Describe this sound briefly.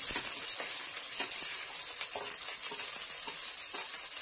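Sliced onions sizzling loudly in smoking-hot oil in a kadhai, a steady hiss of frying. Short clicks and scrapes of a steel spoon pushing the onions off a steel plate into the pan run over it.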